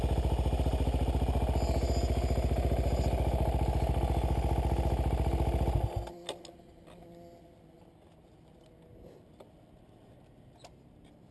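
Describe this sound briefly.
Supermoto motorcycle engine running steadily.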